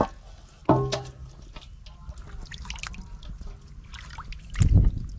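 Water dripping and pouring from a woven bamboo basket as it is tipped out over a metal basin, with sharp knocks just after the start and about half a second in, the second ringing briefly. A louder, deeper splash of water comes near the end.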